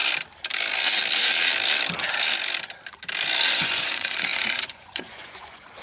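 Big-game fishing reel's ratchet buzzing loudly in three long runs. It breaks off briefly twice and stops about four and a half seconds in.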